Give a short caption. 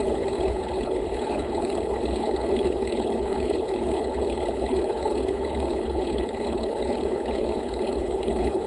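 Steady rush of wind and tyre noise from a road bike moving along the road, muffled, with most of the sound low and little above.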